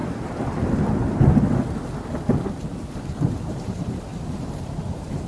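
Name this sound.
thunder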